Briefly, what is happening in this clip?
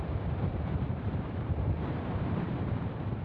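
Wind buffeting the microphone of a camera on a moving motorcycle: a steady, loud rushing noise, heaviest in the low end.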